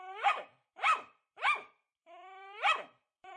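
Staffordshire bull terrier barking excitedly: four sharp barks, the first and last each preceded by a long drawn-out whine that rises in pitch into the bark, and another whine starting near the end.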